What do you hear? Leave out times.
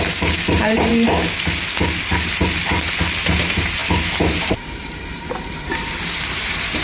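Pork pieces and sliced onions sizzling in a hot metal wok, with a metal spatula scraping and clicking against the pan as they are stirred.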